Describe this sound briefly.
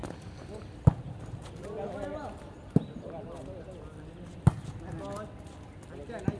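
A volleyball being struck in a rally, from the serve onward.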